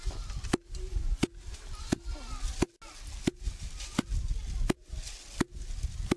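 Wooden pestle pounding groundnuts in a wooden mortar: a steady rhythm of sharp thuds, about three strokes every two seconds.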